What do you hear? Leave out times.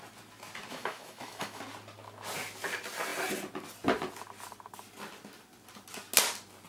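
Packaging being opened by hand: a folding knife scraping and slitting tape along a styrofoam box, with rustling and scraping and scattered sharp clicks.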